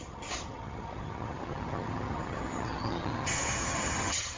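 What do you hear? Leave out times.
Electric arc welding a steel bracket onto a motorcycle frame.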